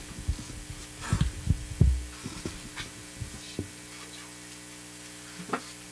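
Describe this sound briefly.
Steady electrical hum from the stage amplification.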